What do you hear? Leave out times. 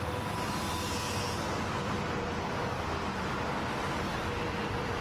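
Steady highway traffic noise.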